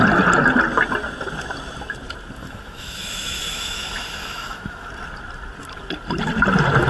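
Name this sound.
scuba regulator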